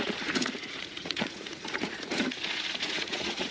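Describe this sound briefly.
Gravel bike descending rocky singletrack: a steady crunching crackle of tyres over loose dirt and rock, broken by many sharp clicks and knocks as it goes over the bumps.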